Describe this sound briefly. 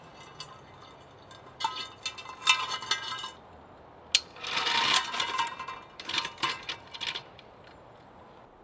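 Steel chain links and metal parts of an iKamper Disco Series tripod grill clinking and jangling as the chain is handled and the hanging grill plate's height is adjusted. The clinks come in irregular clusters with a short metallic ring.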